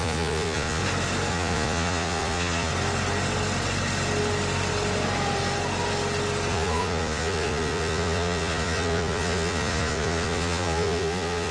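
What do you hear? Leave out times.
Skid steer loader's engine running steadily under way, with a constant whine above the engine note.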